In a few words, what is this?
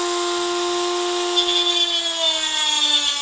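rotary tool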